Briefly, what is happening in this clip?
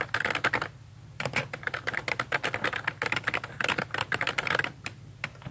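Typing on a computer keyboard.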